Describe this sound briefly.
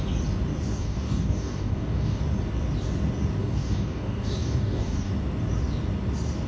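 Honey bee swarm cluster buzzing, a steady low hum. Many short high chirps come and go over it throughout.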